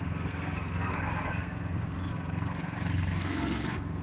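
Goods-carrier truck's engine running steadily while driving, heard from inside the cab with road noise. About three seconds in, a louder hiss rises and cuts off suddenly a second later.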